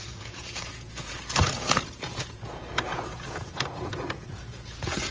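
Hard plastic PSA graded-card slabs clicking and tapping as they are handled and set down: irregular clicks, with a cluster of louder knocks about one and a half seconds in and another near the end.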